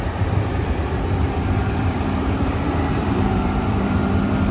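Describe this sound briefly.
New Holland CR9060 combine harvester running at working speed while cutting wheat, a steady machine drone.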